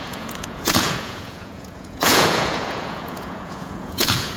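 Multi-shot firework firing shot after shot: three sharp bangs roughly one and a half to two seconds apart, each trailing off in a long echo.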